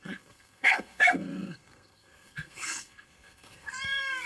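A small puppy barks twice in quick succession, sharp and high. A short hiss follows, then a long meow that rises and falls: the fake cat sound the puppy is barking at.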